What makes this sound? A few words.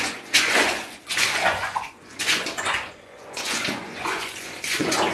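footsteps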